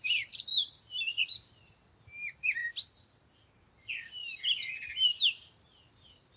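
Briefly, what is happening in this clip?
Songbirds singing.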